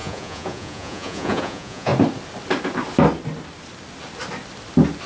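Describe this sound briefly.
A handful of separate knocks and clunks, as of things being handled and set down.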